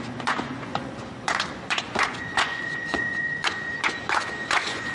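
Sharp hand claps, unevenly spaced at about two or three a second, with a thin steady high tone joining about halfway through.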